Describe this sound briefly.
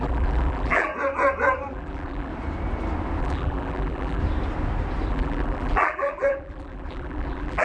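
A Siberian Husky and an Alaskan Malamute at play, barking and yipping in short bouts, about eight in all.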